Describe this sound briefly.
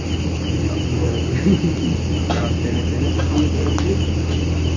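Night-time insects, crickets, chirring steadily over a constant low hum, with a few faint scattered clicks.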